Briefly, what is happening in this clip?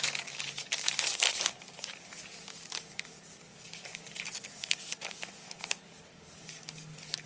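A sheet of paper being handled and folded by hand: irregular rustling and crinkling as it is folded and creased, coming in several louder bursts with quieter handling between.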